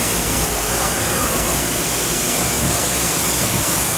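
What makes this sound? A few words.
machinery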